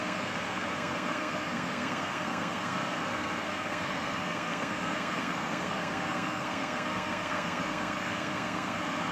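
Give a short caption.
Heavy diesel engines of a long-reach excavator and a mobile crane running steadily while lifting a steel plant frame; the engine note swells and falls a couple of times as the machines take load.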